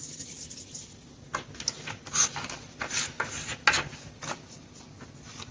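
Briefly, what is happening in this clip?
Hands and tools handling clay: a run of short clicks and scrapes.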